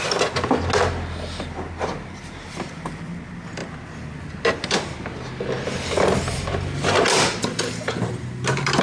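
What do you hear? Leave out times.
Plastic clicks and knocks from an all-in-one computer's display panel being worked back into its frame with a flat-head screwdriver. The clicks come irregularly throughout.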